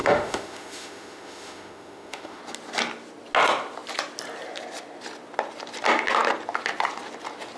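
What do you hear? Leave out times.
Handling noises from a sealed trading-card box being worked open by hand: scattered crinkles, taps and scrapes, with a few sharper knocks of the box against a wooden table.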